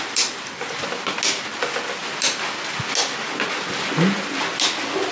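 Plastic wall light switches being flicked on and off by hand: seven sharp clicks, roughly one a second, as the switched lamp circuit is tested.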